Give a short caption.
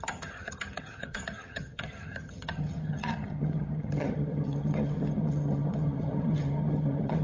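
Metal spoon stirring hot cocoa in a ceramic mug, clinking against the sides again and again.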